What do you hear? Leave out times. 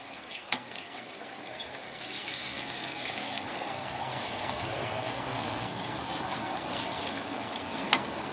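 Chicken pieces with onion and capsicum sizzling on a hot griddle tray on a gas barbecue as they are stirred.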